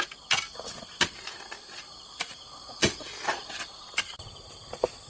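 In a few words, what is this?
insects and knocks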